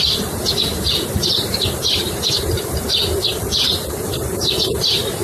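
A flock of sparrows chirping: a quick, irregular string of short, high chirps, about three a second, some overlapping from several birds.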